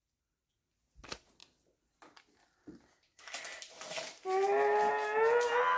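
A long, drawn-out groan from a child's voice, rising a little in pitch, about halfway through. Around it, the crackle and rustle of a paper note being crumpled, with a few clicks and rustles before that.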